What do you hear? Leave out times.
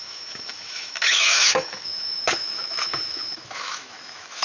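A large knife chopping into the husk of a young green coconut on a wooden board.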